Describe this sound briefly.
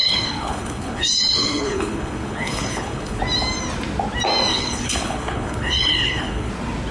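Very young kittens mewing repeatedly.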